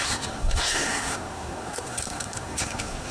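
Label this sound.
scissors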